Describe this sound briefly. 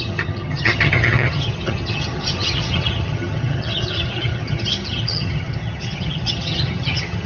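Small birds chirping intermittently in the background.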